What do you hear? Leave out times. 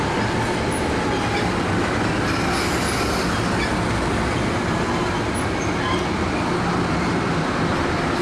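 Metro-North M-8 electric multiple-unit commuter train approaching and passing at speed.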